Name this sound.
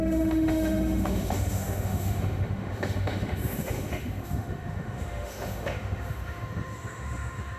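train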